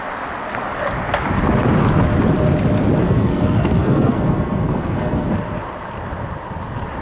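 Wind buffeting an action camera's microphone while cycling in gusty wind. It swells from about a second in and eases near the end.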